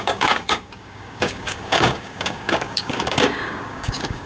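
Eyeshadow palettes clicking and knocking against each other as a hand leafs through them in a storage-trolley basket: a quick run of sharp clicks in the first second, another knock about two seconds in, and a few more around three and a half seconds.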